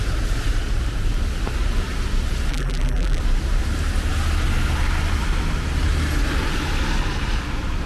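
Heavy rain falling on a wet street, a steady hiss over a low rumble, with tyre noise from traffic on the wet road swelling about four and a half seconds in.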